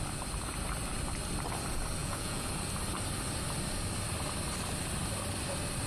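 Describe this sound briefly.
Portable butane gas camping stove burning under a pot, running steadily as a low rumble with hiss, with a few light clicks and knocks as pieces of food are dropped into the pot.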